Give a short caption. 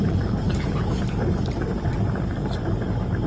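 Pot of broth simmering on a portable gas stove, a steady bubbling hiss.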